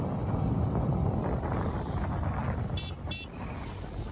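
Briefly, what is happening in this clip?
Wind buffeting the microphone of a moving motorcycle, a steady rushing rumble.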